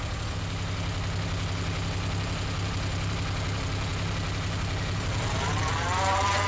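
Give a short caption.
Citroën SM's Maserati V6 being started: a single click.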